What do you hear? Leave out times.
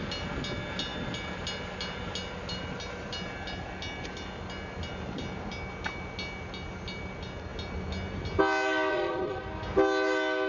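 Freight cars rolling slowly over the rails with a steady rumble and clatter of wheels.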